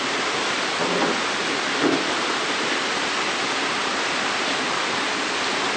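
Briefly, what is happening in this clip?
Steady rush of water spraying and splashing into a shallow tank of catfish fry.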